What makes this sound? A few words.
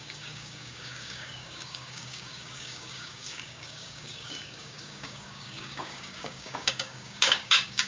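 spoon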